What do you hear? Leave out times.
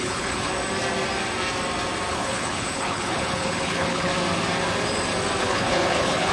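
A hexacopter's six electric motors and propellers hovering overhead: a steady buzzing whine of several tones at once, their pitches drifting slightly up and down as the motors adjust.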